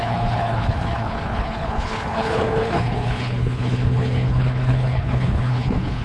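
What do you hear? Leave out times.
A small boat's motor running steadily under way.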